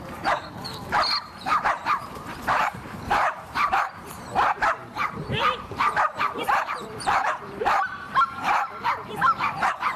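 A dog barking repeatedly and loudly, in short sharp barks about two a second.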